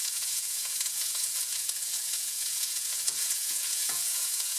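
Chopped onion and garlic sizzling in hot oil in a stainless steel sauté pan over high heat, a steady, very noisy crackling hiss. A wooden spoon starts stirring them near the end.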